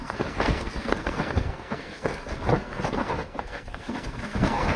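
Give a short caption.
Mountain bike riding down a rocky, rooty dirt trail: tyres rolling over dirt and rock, with many short knocks and rattles from the bike.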